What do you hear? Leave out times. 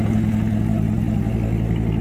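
Chevrolet Corvette Z06 V8 running at low speed with a steady, deep exhaust note.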